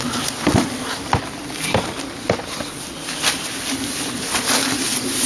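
A string of sharp knocks, about one every half second in the first two and a half seconds and a few fainter ones later, over a steady low buzz.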